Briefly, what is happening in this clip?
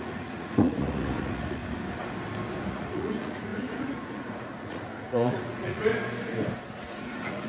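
Small electric utility vehicle rolling along a concrete tunnel floor: a steady rumble with a few knocks, echoing in the tunnel.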